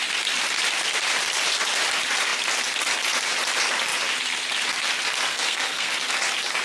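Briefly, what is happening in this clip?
A church congregation applauding, a dense patter of many hands clapping.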